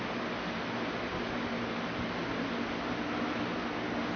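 Stone CNC router running without a workpiece: a steady whirring machine noise with a low hum underneath.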